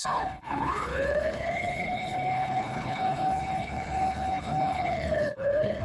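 Fire truck siren wailing on a small Nissan Safari fire truck: the tone rises and holds steady for a few seconds, then dips and climbs again near the end.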